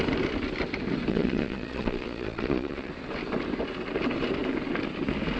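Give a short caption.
Riding noise from a Nukeproof Megawatt e-mountain bike on a dirt trail: tyres rolling over the ground, wind on the microphone, and a steady run of small knocks and rattles from the bike over bumps.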